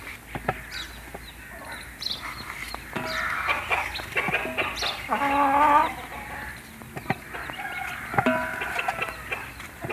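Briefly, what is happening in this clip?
Bottle gourd being cut by hand with a knife, the pieces dropping into an aluminium pot with a scatter of sharp knocks.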